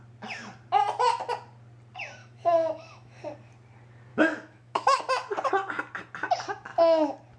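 A baby laughing in bursts of giggles, with a man laughing along. The laughter breaks off for about a second near the middle, then comes back.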